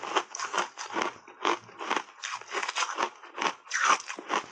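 Refrozen block ice being bitten and crunched between the teeth, a steady run of crisp crunches about two to three a second.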